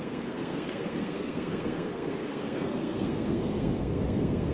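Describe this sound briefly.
Surf breaking and washing up the beach.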